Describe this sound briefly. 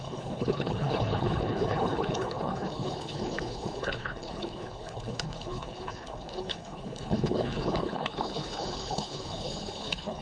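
A scuba diver breathing through a regulator underwater: a hiss on each inhale.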